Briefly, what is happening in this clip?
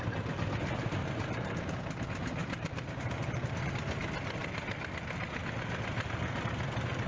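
Engines of vintage tractors, small orange Vendeuvre tractors and a Someca 415, running steadily at low speed as they drive past one after another, with a rapid, even firing beat.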